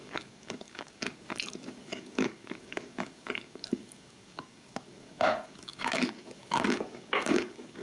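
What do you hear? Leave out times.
Close-miked mouth sounds of eating a thick, creamy paste from a spoon: wet smacking and chewing in irregular bursts.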